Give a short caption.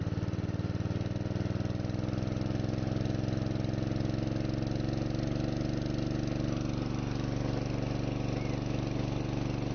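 A Tiger GX200 small single-cylinder four-stroke petrol engine runs steadily at working speed, driving a water pump under load, with the water jet from the pump outlet splashing onto the ground.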